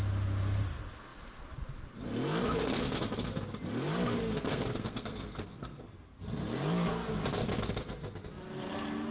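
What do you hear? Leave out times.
Supercar engines, among them a Lamborghini Huracán's V10, accelerating hard away one after another. Each pull rises in pitch through several upshifts, with a few sharp pops between.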